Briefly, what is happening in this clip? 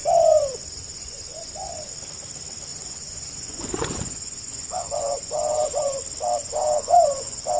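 Doves cooing.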